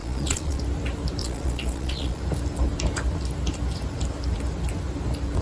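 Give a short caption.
A calico cat eating wet food from a ceramic bowl: faint, irregular small wet clicks of chewing.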